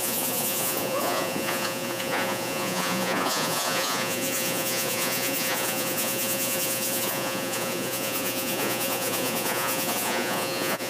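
A two-sided nail file rubbing back and forth over a fingernail in quick, short strokes. It is roughening the natural nail so the glue for a press-on nail will hold.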